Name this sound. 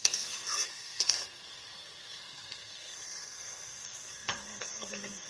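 stirring spatula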